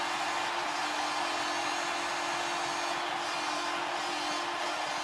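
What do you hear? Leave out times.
A steady, even rushing noise, like static or a small motor's hiss, with a low steady hum beneath it.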